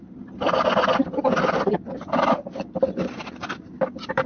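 A hand file rasping across the notches of a wooden ladle handle in a few short strokes, followed by several light clicks and taps of wood and tool on the bench.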